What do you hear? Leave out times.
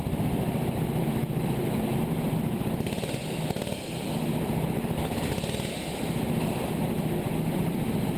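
Rental go-kart engine running close under the onboard camera, its pitch rising and falling as the kart brakes and accelerates through the corners.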